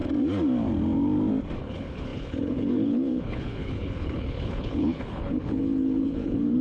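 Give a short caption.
Dirt bike engine revving up and down over and over as the throttle is worked on tight woods trail.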